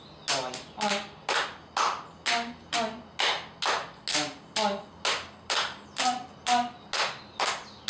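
Hands clapping a steady rhythm, about two claps a second, starting about half a second in.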